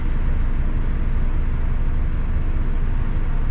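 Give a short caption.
Inside a moving double-decker bus: a steady low engine rumble and hum.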